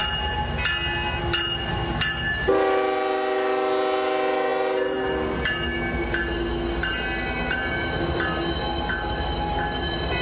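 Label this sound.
freight locomotive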